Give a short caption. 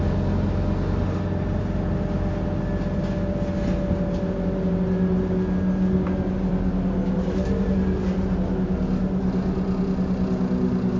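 Scania OmniCity diesel bus running and moving through traffic, heard from inside the passenger saloon: a steady low engine drone with whining tones that rise and fall in pitch as the bus speeds up and slows down.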